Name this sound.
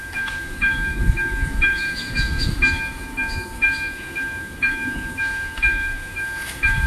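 crossing bell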